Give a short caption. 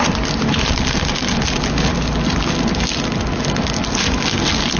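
Clear plastic packaging bags crinkling and rustling in irregular bursts as they are handled, with occasional sharp clicks.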